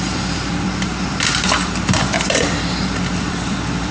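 Light clicks and knocks of kitchen items being handled during food preparation, bunched between about one and a half and three seconds in, over a steady low hum.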